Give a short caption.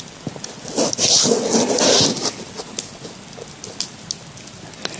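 Yard-waste bonfire crackling.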